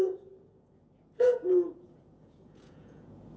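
A man's voice through a microphone making two short, garbled vocal sounds, each falling in pitch, an imitation of an echoing, unintelligible old railway station tannoy announcement.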